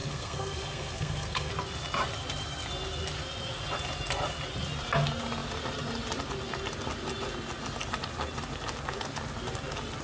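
Chopped onions sizzling softly as they fry in oil in a nonstick pan, stirred with a wooden spoon that knocks lightly against the pan a few times, once more sharply about four and a half seconds in.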